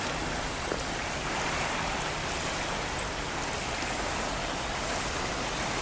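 Steady, even outdoor noise of a calm rocky seashore, with a faint high chirp about two and a half seconds in.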